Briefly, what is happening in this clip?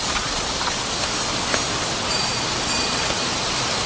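Steady rain falling, a continuous hiss with scattered sharper drop ticks.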